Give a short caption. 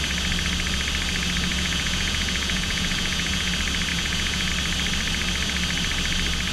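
Aircraft engines and propellers droning steadily, heard from inside the cockpit: a constant low hum under a wide hiss, with no change in pitch.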